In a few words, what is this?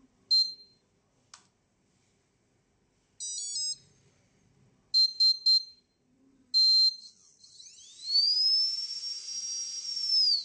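brushless motor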